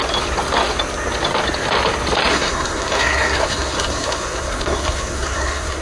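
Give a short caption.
Donkey cart moving off along a dirt track: irregular knocks and clatters of the wooden cart and the donkey's hooves.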